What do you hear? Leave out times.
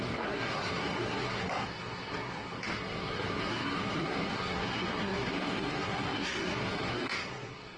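Shoe-sole injection molding machine running with a steady hum from its hydraulic pump and motor.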